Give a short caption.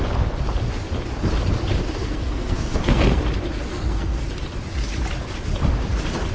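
Bicycle riding over wet, rocky gravel and mud: the Panaracer GravelKing SK tyres crunch and hiss on the wet surface while the bike rattles and knocks over stones, with a low rumble of wind on the microphone.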